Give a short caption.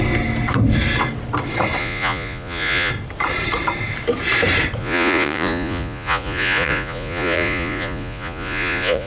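A man breathing in a steady rhythm close to the microphone while straining to work a pump motor into place by hand. A few sharp clicks come from the metal parts being handled.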